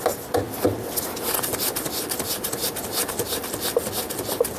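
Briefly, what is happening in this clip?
Hand ratchet clicking in bursts as it snugs up the steering column shroud's mounting bolts.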